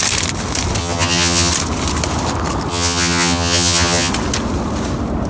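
Dry reed stems crackling and rustling underfoot in a run of uneven crunches, loudest about half a second in and again a few seconds later.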